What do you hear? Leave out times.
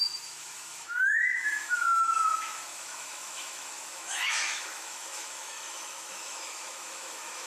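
African grey parrot whistling and vocalizing.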